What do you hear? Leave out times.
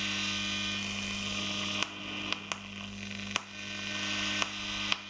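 Philips 22RB382 valve radio's speaker giving out steady mains hum with hiss on top while the dial is tuned across long wave, picking up no station.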